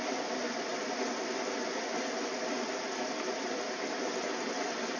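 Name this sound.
noise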